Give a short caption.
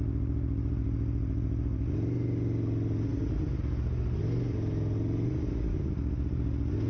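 Aprilia Tuono V4 1100's V4 engine running at low road speed in slow traffic. The note stays mostly steady, with small rises and dips in pitch as the throttle opens and closes.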